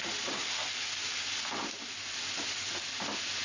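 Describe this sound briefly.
Pork and vegetables sizzling steadily in a frying pan as they are stir-fried, with faint clicks of long cooking chopsticks stirring against the pan now and then.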